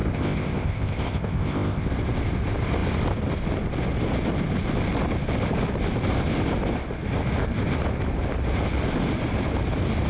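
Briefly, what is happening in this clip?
Steady road and wind noise from a car driving at highway speed: a low tyre-and-engine rumble under a rush of wind.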